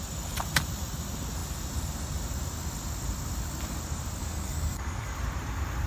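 Steady high-pitched trilling of insects over a low rumble of wind on the microphone, with two sharp clicks about half a second in. Near the end the trilling stops abruptly and a hiss of wind and rustling leaves takes over.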